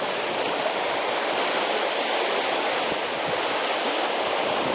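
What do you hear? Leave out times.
Small waves washing and splashing in shallow sea water.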